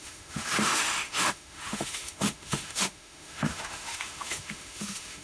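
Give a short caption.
Fluffy slime squeezed, poked and pulled apart by hand, giving many irregular small crackling pops and short tearing sounds.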